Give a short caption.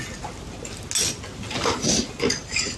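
Chewing and mouth sounds close to the microphone, with the crackle of a plastic charcuterie packet being opened and handled.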